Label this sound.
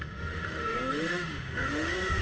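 dirt bike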